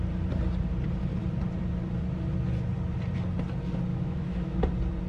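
A steady low mechanical hum, like a household appliance running, with two short knocks near the end.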